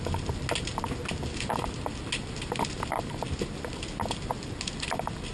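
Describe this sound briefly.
Underwater crackling.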